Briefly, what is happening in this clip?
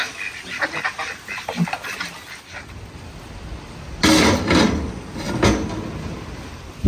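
Domestic geese honking and calling among other farmyard poultry while they feed on scattered grain.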